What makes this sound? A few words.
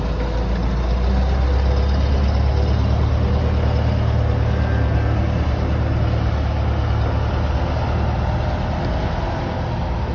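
tank engine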